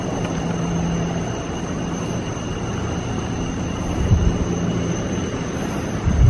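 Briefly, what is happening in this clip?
Steady low outdoor rumble with two faint, steady high-pitched tones, broken by a handful of irregular dull low thumps.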